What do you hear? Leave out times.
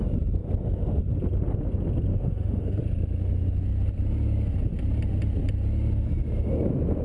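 Large adventure-touring motorcycle's engine running steadily while riding over dirt tracks, with wind rushing over the microphone.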